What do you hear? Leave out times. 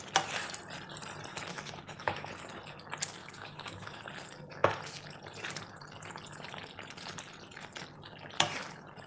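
Thick sambal sauce simmering and sizzling in a pan with fried boiled eggs.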